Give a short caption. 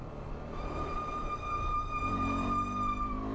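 Vehicle horns honking.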